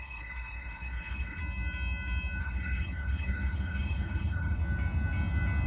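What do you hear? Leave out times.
Railroad crossing warning bell ringing steadily while the signals flash and the gates are down.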